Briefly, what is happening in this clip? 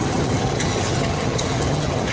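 Kitchen utensils knocking and clinking against stainless-steel stockpots and a ceramic bowl as noodles are blanched in a mesh strainer.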